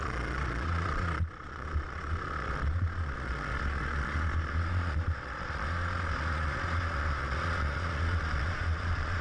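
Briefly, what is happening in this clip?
Racing kart engine running hard through a lap, heard close up from the kart itself.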